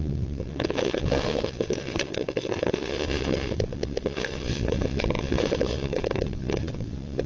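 Dry grass, twigs and dead leaves crunching underfoot in irregular crackling steps that start about a second in, over a low rumble of wind on the microphone.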